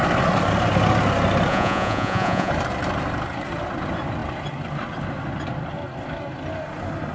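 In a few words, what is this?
tractor engine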